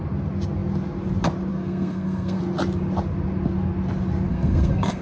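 Tractor diesel engine idling steadily, with a few short clicks and knocks from handling on the plough about one, two and a half and four and a half seconds in.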